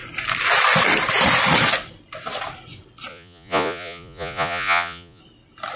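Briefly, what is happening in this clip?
A cardboard frozen-meal box being torn open and handled.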